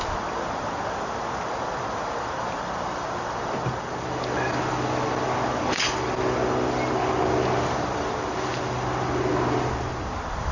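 A single sharp click of a golf club striking the ball, a little past halfway through, over a faint, low, steady hum in the background.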